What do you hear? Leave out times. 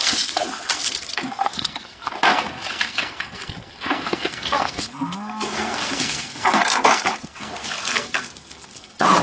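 Cattle mooing several times, long pitched calls. Between them come short scraping, clicking noises of a knife working a hide off a hung carcass.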